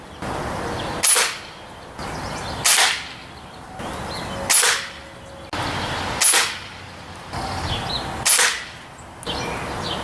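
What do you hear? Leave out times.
Ruger Air Magnum break-barrel spring-piston air rifle, fitted with a .25 calibre barrel, firing shot after shot.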